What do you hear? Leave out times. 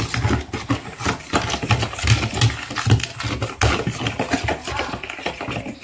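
Wire whisk beating eggs in a plastic bowl.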